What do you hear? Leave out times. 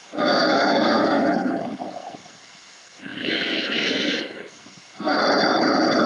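A man taking slow, deep breaths in and out.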